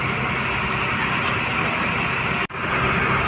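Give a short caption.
Steady engine drone and cabin noise inside a passenger ferry, with a low hum.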